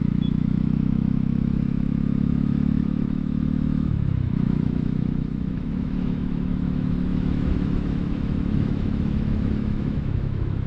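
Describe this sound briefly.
Honda Cross Cub 110's small air-cooled single-cylinder engine running under way, heard from the bike. Its note steps to a new pitch several times.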